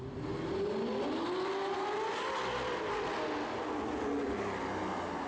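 Audi R8's 4.2-litre V8 through an iPE aftermarket exhaust, the car driving by under power: the engine note climbs over the first couple of seconds, then falls away.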